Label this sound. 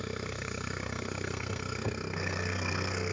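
boat engine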